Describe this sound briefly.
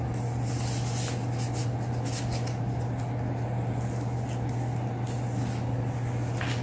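Paper and card rustling and crackling in irregular short bursts as a handmade paper journal is handled, a card insert tucked into its pocket and a page turned, over a steady low hum.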